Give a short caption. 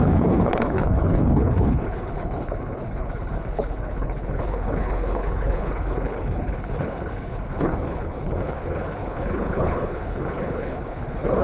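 Yamaha X-Max 250 scooter's single-cylinder four-stroke engine running as the scooter rides along.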